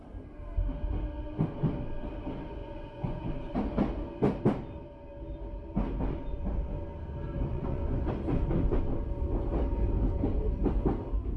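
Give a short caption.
Odakyu Line electric commuter train running, heard from inside the passenger car: a low rumble with a steady motor whine and irregular clicks of the wheels over rail joints.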